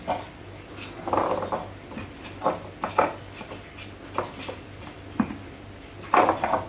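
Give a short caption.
Kittens playing at a cat tree and its ball-track toy: scattered soft knocks, taps and scuffs at irregular intervals.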